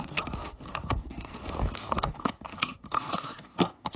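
Paper and cardboard packaging of an Apple adapter box being handled and opened by hand, with a folded paper insert pulled out: a run of irregular crinkles, scrapes and small clicks.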